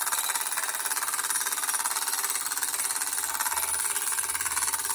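Bowman E135 toy live steam engine running steadily, its cylinder giving rapid, even exhaust beats.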